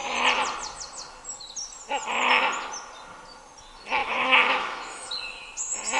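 Great hornbills calling: four faint, hoarse, barking calls spaced about two seconds apart. Thin high-pitched chirps run under the first two calls.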